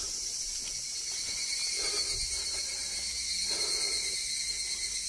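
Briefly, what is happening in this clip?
A steady, shrill chorus of summer insects.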